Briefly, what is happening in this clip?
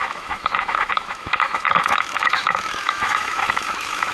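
Scott Spark mountain bike clattering as it rides over a brick-paved path: a dense, uneven run of rapid clicks and rattles from the bike.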